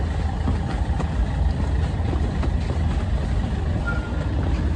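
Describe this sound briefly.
Outdoor street ambience.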